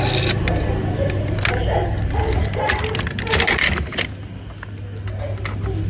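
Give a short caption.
Die-cast toy cars being handled.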